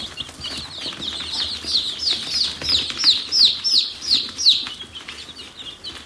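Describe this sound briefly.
Young chicks peeping.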